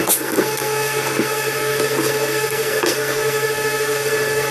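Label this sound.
ratchet wrench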